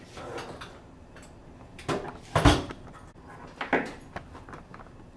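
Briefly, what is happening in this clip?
Metal skewers and a metal grill rack clattering and knocking as skewered kebabs are handled and set down. There are a few separate knocks.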